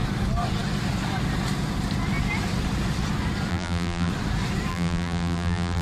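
Steady low rumble of wind on the microphone, with faint, indistinct voices in the distance.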